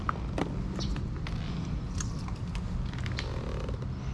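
Scattered faint clicks and light taps over a steady low hum.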